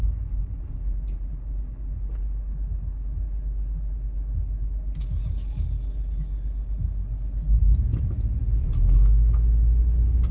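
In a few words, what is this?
car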